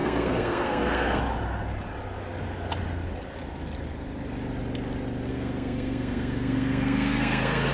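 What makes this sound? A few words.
motor vehicle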